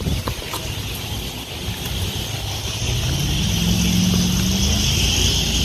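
A motor hums steadily outdoors, growing louder from about three seconds in, with a faint hiss above it.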